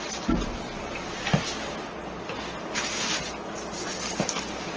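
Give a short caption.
A person slurping jjajangmyeon noodles.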